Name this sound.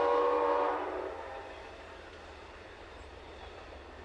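passenger train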